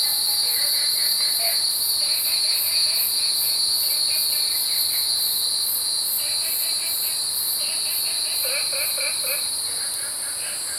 Frogs chirping, Cicada sounds
Zoom H2n MS+XY